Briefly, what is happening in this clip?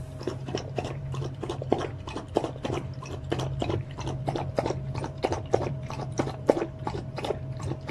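A small dog crunching dry kibble from a stainless steel bowl.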